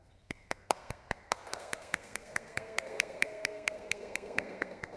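A small group applauding: sharp separate hand claps about five a second, starting half a second in and carrying on to the end.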